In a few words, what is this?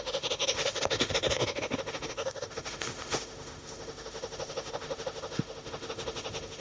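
dog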